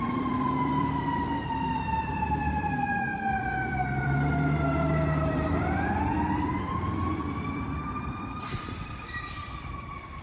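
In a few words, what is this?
siren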